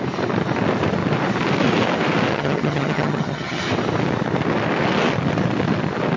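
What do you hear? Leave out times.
Airbus A320's CFM56 jet engines running steadily at low thrust as the airliner rolls slowly along the runway, a constant roar with a faint high whine.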